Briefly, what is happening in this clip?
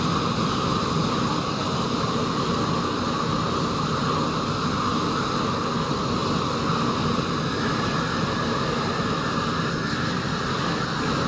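Gas burner running steadily, its large flame rushing against a test panel in a loud, continuous noise.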